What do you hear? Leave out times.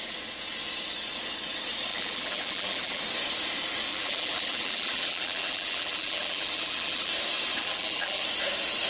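CNC plasma cutter's arc cutting through metal plate: a continuous steady hiss, with faint steady tones underneath.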